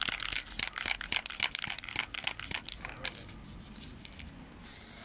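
Aerosol spray-paint can being shaken, its mixing ball rattling in quick irregular clicks for about three seconds. Near the end comes a short hiss of spray.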